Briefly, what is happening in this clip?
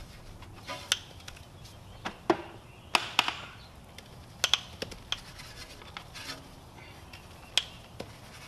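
Hand scrubbing of a soapy car alloy wheel with a microfiber wash mitt and a small detail brush, with many irregular sharp clicks and taps.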